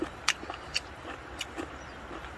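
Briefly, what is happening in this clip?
A person chewing a mouthful of food, quietly, with a few faint sharp clicks scattered through it.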